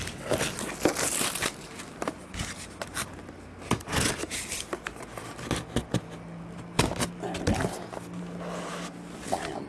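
Hands tearing the plastic shrink wrap off a sealed Leaf trading card box and opening it: crinkling plastic, scrapes and many sharp clicks and snaps of the wrap and box.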